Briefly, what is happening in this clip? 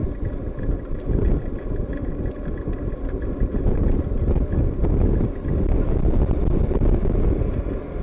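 Wind buffeting the microphone of a handlebar-mounted camera on a moving bicycle.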